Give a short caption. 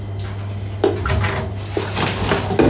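Light kitchen clatter as a plastic flour jug and a bowl are handled during hand-kneading of dough: a few scattered knocks.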